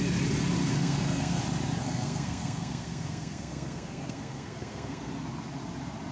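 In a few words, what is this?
vehicle engine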